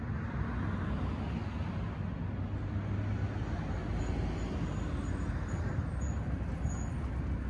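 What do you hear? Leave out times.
SamTrans 2017 Gillig BRT 40-ft transit bus pulling in to a stop, its engine and road noise a steady low rumble.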